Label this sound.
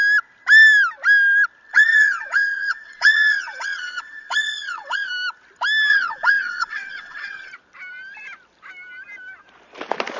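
loon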